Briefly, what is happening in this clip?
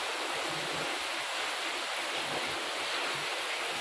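Heavy rain pouring down steadily on pavement, garden plants and the porch roof, a dense even hiss of falling water.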